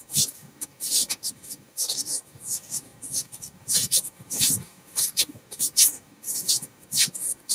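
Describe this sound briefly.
Gypsy Queen baseball cards being flicked through one by one in the hands.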